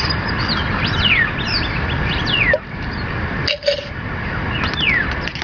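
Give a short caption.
Birds chirping and calling in short sloping chirps over an outdoor background, with scattered rustles and knocks of camping gear being handled.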